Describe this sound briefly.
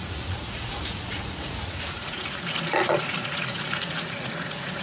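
Mustard hilsa curry simmering in a pan, the thin sauce bubbling with small pops and ticks while a spatula stirs it. A sharp double knock.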